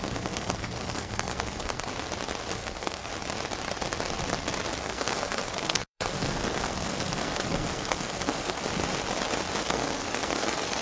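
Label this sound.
rain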